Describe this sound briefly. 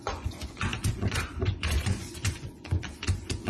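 A puppy's claws clicking and scratching in quick, irregular runs as it scrabbles at an open freezer drawer and on a hard tiled floor.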